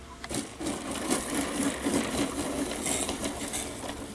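RC scale model plane touching down on grass about half a second in and rolling out: an irregular rattling clatter of the fixed landing gear and airframe bumping over the turf, fading as the plane slows.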